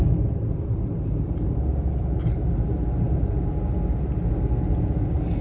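Steady low rumble of a moving car heard from inside the cabin: engine and tyre road noise, with a few brief soft clicks about one and a half seconds in.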